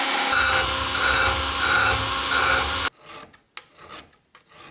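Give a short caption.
A handheld electric rotary tool runs with a steady whine while its burr grinds the welded steel edge of a vise's anvil.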